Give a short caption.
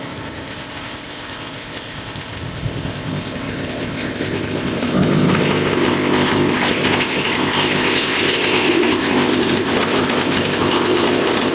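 A Heljan OO gauge Class 14 model diesel locomotive hauling fourteen wagons loaded with real coal.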